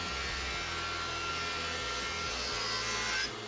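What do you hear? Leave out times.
Stationary power planer cutting a glued-up hardwood board.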